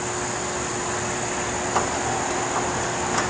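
Steady background hiss and low hum, with three faint light clicks as a T-handle Allen wrench and the seat bolt are handled.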